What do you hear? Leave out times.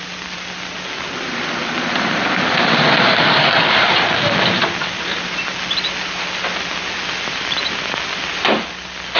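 A car driving up and stopping.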